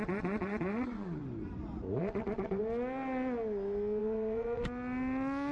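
Several motorcycle engines revving together, their pitches sweeping up and down and overlapping. About two seconds in, a single motorcycle engine takes over, accelerating with its pitch climbing steadily, dropping briefly near four seconds in and then climbing again.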